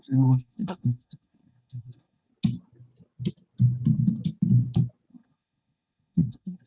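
Typing on a computer keyboard: uneven runs of key clicks with thuds from the keystrokes, a pause about five seconds in, then a last few keys near the end.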